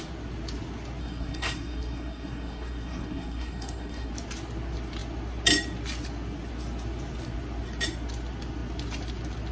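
A few light clinks of metal utensils against cookware, the loudest about five and a half seconds in with a short ringing tone, a smaller one about two seconds later, over a steady low background hum.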